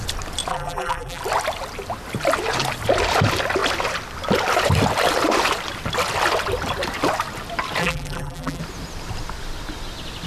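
Scattered wooden knocks and clatter of gear being handled aboard a wooden rowing boat, the sharpest knocks about three and five seconds in, over a faint trickle of water.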